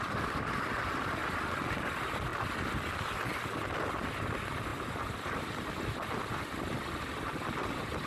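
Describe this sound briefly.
Wind rushing over the microphone of a vehicle moving along a highway, with road and engine noise underneath. There are several brief louder gusts or passing vehicles.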